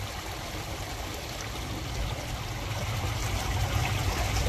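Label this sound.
running water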